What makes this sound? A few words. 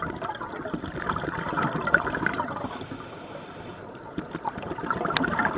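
scuba bubbles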